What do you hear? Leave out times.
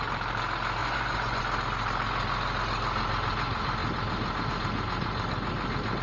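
International DT466 7.6 L inline-six turbo diesel starting: a few clicks.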